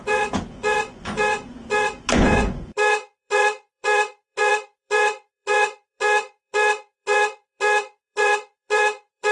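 A horn-like alarm beeping evenly, about twice a second, with a loud knock about two seconds in. Near the end a loud crash of breaking glass cuts the beeping off.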